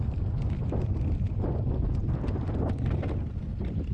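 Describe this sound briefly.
Mountain bike rolling fast over a dirt singletrack: a steady low rumble of wind buffeting the camera microphone, with the tyres crunching over dirt and leaves and frequent sharp clicks and rattles from the bike jolting over bumps.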